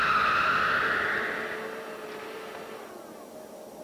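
A rushing, hiss-like swell of noise with a faint steady tone beneath it, loudest at first and fading away over about three seconds.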